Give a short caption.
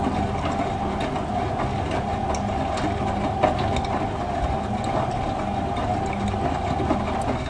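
Hotpoint WM31 front-loading washing machine on its main wash: the motor turns the drum with a steady hum while the wet laundry tumbles with many small clicks and splashes.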